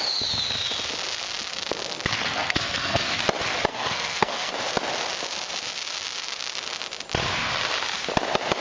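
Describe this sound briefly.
Dense, continuous crackling and popping from many fireworks and firecrackers going off at once, with sharper bangs scattered throughout.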